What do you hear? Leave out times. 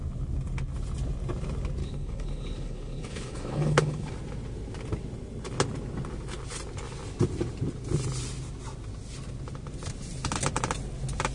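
A car running, heard as a steady low engine and road hum.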